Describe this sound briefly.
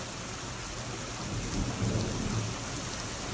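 Steady rain falling in a thunderstorm.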